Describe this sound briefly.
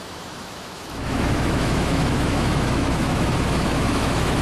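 Strong wind over a rough sea, rushing and buffeting the microphone with a heavy low rumble.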